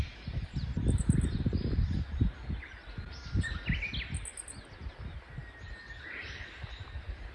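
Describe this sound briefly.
Outdoor field ambience.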